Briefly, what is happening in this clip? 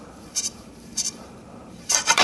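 A carom billiards shot.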